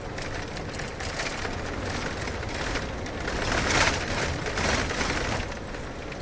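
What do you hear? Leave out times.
Car driving on a road.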